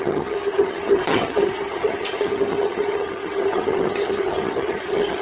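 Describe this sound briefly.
Steady kitchen background hiss with a low hum beneath it while a paratha cooks on a hot tawa over a lit gas burner.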